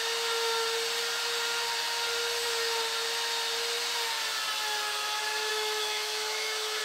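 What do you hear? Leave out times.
Full-size router with a ball-bearing flush-trim bit running with a steady high whine as it trims overhanging formica laminate flush with the edge of a plywood panel.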